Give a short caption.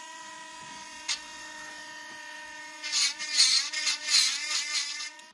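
Pen-style mini rotary engraving tool running with a steady whine. Its pitch sags each time the bit bites into the wooden Opinel knife handle, with several bursts of hissing grinding as it cuts.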